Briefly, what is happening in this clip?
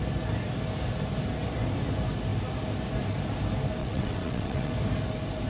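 Steady rumble of a commercial kitchen's extractor hood and lit gas range, with a constant hum.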